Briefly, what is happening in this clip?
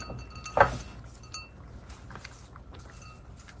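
Cat eating dry kibble from a ceramic bowl: scattered crunches and small clicks of teeth and food pieces against the bowl.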